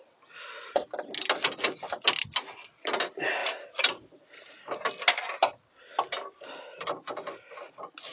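Ratchet wrench clicking in short, irregular runs, with metal clinks, as it winds a freed oxygen (lambda) sensor out of its exhaust thread.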